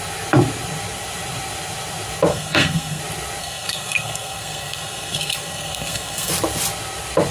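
Eggs being cracked open over a glass bowl: sharp shell knocks, a double knock near the middle and another double knock near the end, with faint ticks and softer sounds as the shell is pulled apart and the egg drops into the bowl.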